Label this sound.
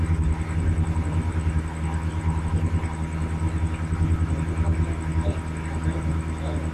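hum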